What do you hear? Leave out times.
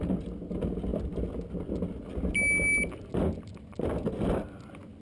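Wheeled plastic garbage can rumbling over gravel.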